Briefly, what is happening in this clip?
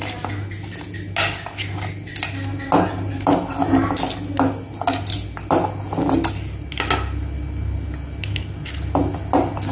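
Irregular clinks and knocks of a bowl and tongs against a metal cooking pot as pork bones are tipped into the water and moved about.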